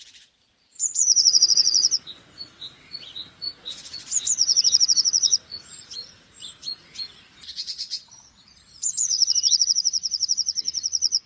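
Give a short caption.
Blue tit singing.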